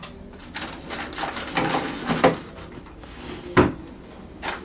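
Wooden drawers of a chest of drawers being pulled open and rummaged through, with a stretch of rattling and clattering. A sharp knock comes a little under four seconds in as a drawer is pushed shut, and a lighter knock follows near the end.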